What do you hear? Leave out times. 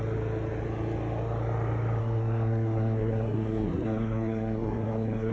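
Lawn mower engine running steadily while mowing: a constant engine drone, its higher tones shifting slightly in pitch now and then.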